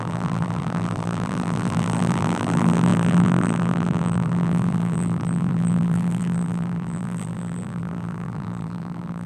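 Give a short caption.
Water pouring from a plastic jerry can into the cooling-water hopper of a Bamford 3 hp stationary petrol engine.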